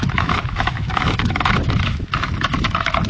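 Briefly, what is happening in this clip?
Irregular knocking and clicking as a monofilament cast net is gathered up over a plastic bucket on a wooden dock, its lead line clattering, while freshly caught fish flop on the boards.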